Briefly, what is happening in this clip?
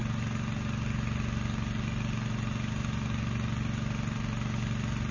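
A steady low mechanical hum, engine-like, with a faint hiss over it and no change in level.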